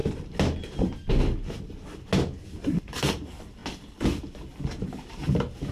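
Cardboard shipping box being opened by hand: packing tape ripped off and the flaps pulled back, a run of irregular sharp tears, crinkles and knocks.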